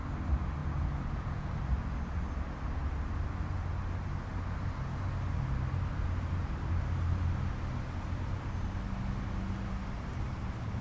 Av. Dom Pedro II - Castelo Branco, João Pessoa - PB, 58013-420, Brasil - Pátio Rádio Tabajara - PK
Rádio Tabajara da Paraíba. Gravado em dia CAVOK; Local sem pessoas utilizando TASCAM DR-05, microfone do gravador Stereo.